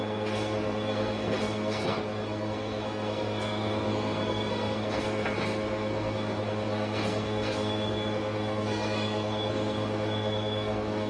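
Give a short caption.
Spindle moulder cutting a skirting-board profile.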